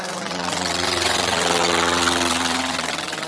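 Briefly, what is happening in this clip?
Propeller aircraft flying past.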